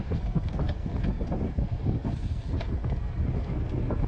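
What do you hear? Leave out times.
Steady rush of wind on the microphone of a handlebar-view camera on a moving road bike.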